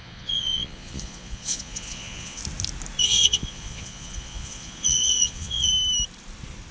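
Water from a garden hose spray nozzle splashing on a truck wheel and tyre, a steady low hiss. Short high chirps sound over it several times, one of them a quick trill about three and a half seconds in.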